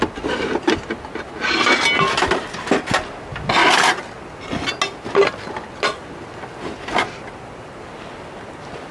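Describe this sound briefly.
Stainless-steel panels of an S'more Magic Stove folding wood stove clinking and clanking as it is lifted out of its bag and unfolded. Sharp metal knocks come one at a time.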